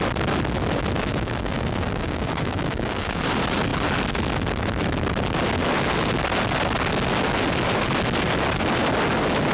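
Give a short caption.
Tornado wind blasting a surveillance camera's microphone.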